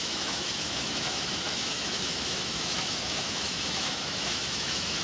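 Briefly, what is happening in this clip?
A long train of covered freight wagons rolling past at speed.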